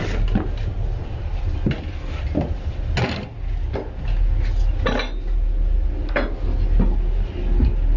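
Irregular knocks and clinks of someone moving through a fibreglass lifeboat cabin, feet and hands striking the hull, benches and fittings, over a steady low rumble.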